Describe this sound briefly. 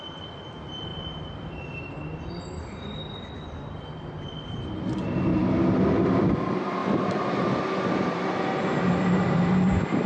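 A train on the rails, with high, thin wheel squeal on and off.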